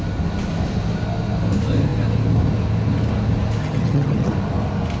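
Foton BJ5120 trolleybus running on the road, heard from inside the cabin: a steady low electric drive hum with road and body noise, growing a little stronger in the middle.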